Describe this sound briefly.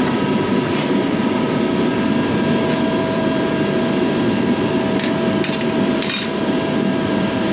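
Hydraulic forging press running with a steady hum while it squeezes red-hot steel between its dies.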